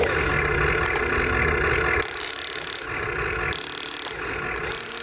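Electric gear motors of a Huina RC excavator whining and grinding in stop-start runs as the boom, arm and bucket move.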